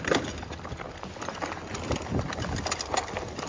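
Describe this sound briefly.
Mountain bike descending a steep, rocky dirt trail.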